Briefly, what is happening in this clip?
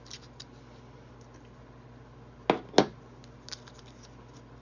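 A CB09 blade holder being handled against a plastic Cameo 4 blade adapter that it is too big to fit: a few faint ticks.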